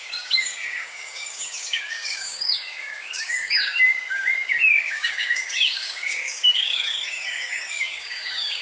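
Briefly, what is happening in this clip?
Many small birds chirping and calling at once, a dense, continuous mix of short high chirps and trills, over a steady faint hiss.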